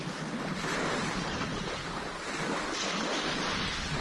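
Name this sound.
waves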